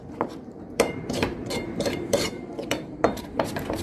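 Steel spoon stirring thick batter in a hammered stainless-steel bowl, clinking and scraping against the bowl's sides in irregular strokes, about two or three a second.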